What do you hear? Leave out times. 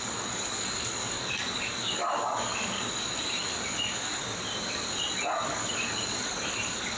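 Steady high-pitched chirring of crickets, with a scatter of short scrapes from enamelled copper wire being pulled and pressed into the slots of a generator stator during rewinding.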